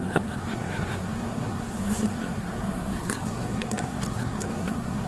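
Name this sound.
room hum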